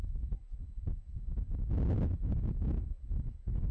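Wind buffeting the camera microphone: an uneven low rumble that swells and drops in gusts, with its biggest gust about two seconds in.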